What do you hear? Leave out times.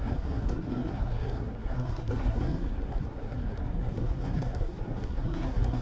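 Scania DC9 five-cylinder diesel of a Scania K280UD double-decker bus pulling hard under load, heard from inside the passenger saloon as a loud, steady low rumble. A faint high whine comes and goes over it.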